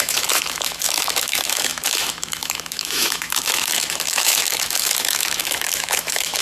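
Plastic snack-cake wrapper crinkling and crackling as it is handled and opened by hand, in irregular bursts, one of the loudest about four and a half seconds in.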